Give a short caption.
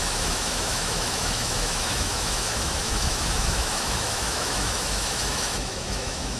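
Heavy rain falling steadily, an even hiss of downpour.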